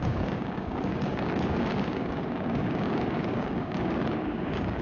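Fireworks bursting in a dense, continuous run of deep booms and sharp crackles.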